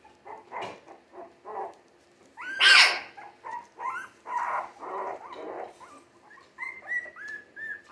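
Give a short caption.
Three-week-old Jack Russell terrier mix puppies whimpering, whining and yipping.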